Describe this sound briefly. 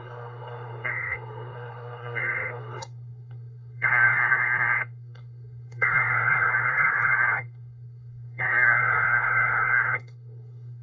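Emergency Alert System test tones relayed by an EAS encoder/decoder.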